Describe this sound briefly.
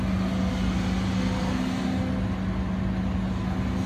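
Hidromek HMK230 H4 crawler excavator's diesel engine running steadily under load while it digs and loads a truck, with a few sharp knocks of rock and earth dropping into a steel dump-truck bed.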